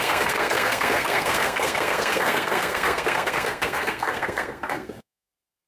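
Audience applauding: many hands clapping together, a dense spray of claps that cuts off suddenly about five seconds in.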